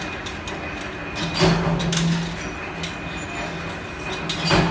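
Metal scraping and rattling of a coil of steel strip turning on a manual decoiler reel as it is loaded by hand. It swells twice, about one and a half seconds in and again near the end, over a steady thin high whine.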